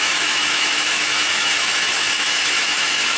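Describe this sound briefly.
Jigsaw running steadily while a cordless drill spins wooden stock against its reciprocating blade: a steady motor whine mixed with the rasp of wood being shaved into a dowel.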